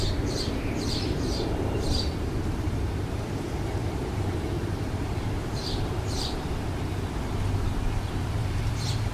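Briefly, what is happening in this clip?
Outdoor ambience.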